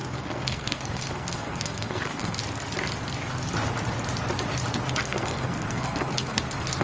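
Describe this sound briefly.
A steady, dense crackling hiss of many fine clicks, with a faint low hum underneath.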